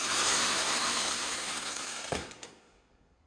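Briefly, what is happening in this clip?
Aerial fireworks bursting overhead.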